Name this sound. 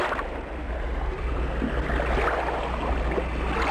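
water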